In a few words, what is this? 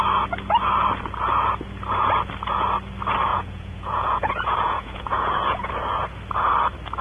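barn owl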